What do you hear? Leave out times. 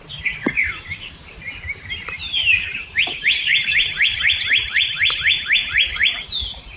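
Several birds chirping and calling.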